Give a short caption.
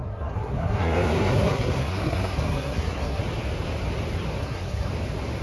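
N700-series Shinkansen train crossing a railway bridge at close range.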